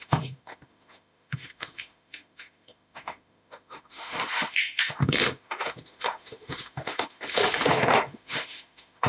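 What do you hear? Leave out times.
A cardboard hobby box of 2016-17 Upper Deck SP Authentic hockey cards being torn open by hand, with the packs pulled out and scraps tossed into a plastic bin. The rustling, crackling and tearing come in irregular bursts, with a few sharper crackles among them.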